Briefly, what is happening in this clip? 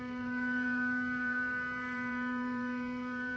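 Haas UMC-750SS spindle driving a six-flute ceramic end mill through Inconel 625 at high speed: a loud, steady whine of constant pitch with several tones at once. The unchanging sound is the sign of a stable cut that keeps running without trouble.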